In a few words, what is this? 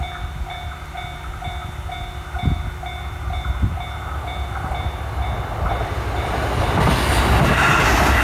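train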